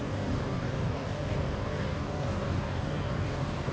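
Steady low rumble of outdoor airport-apron background noise, even in level, with a faint steady hum above it.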